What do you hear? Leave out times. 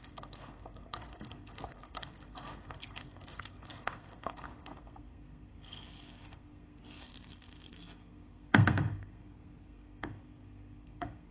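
Metal spoon scraping and pressing boiled tamarind pulp through a plastic sieve: soft, irregular scrapes and clicks.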